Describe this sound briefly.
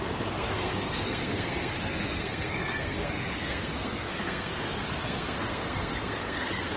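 Steady rush of water falling from an artificial waterfall down rockwork.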